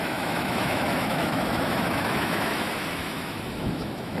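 Ocean surf breaking and washing up a sandy beach, a rush of noise that swells over the first two seconds and then fades. Two faint clicks near the end.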